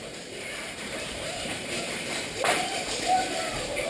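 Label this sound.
crack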